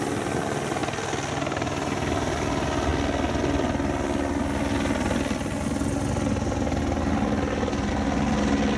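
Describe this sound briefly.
Steady motor drone from the vehicles accompanying a passing bicycle race.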